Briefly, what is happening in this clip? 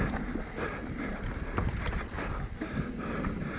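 Mountain bike descending a rocky dirt singletrack at race pace: wind rushing over the microphone, tyres rolling over dirt and stones, and the bike rattling with frequent sharp knocks as it hits rocks and bumps.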